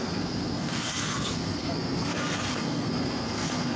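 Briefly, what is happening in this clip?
SC200GZ rack-and-pinion construction hoist car running down to the ground landing with a steady mechanical hum.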